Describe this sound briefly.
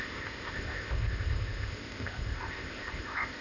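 Low, irregular rumbles and scattered light knocks and clicks aboard a drifting fishing boat, with no engine running.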